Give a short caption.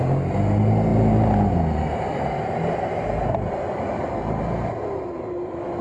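Nissan Patrol's engine working hard as the SUV ploughs through deep mud, its tyres churning.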